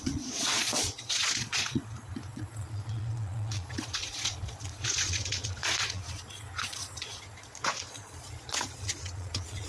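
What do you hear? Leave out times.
Footsteps crunching and crackling over dry leaves, twigs and debris, in irregular snaps and crunches, over a faint low steady hum.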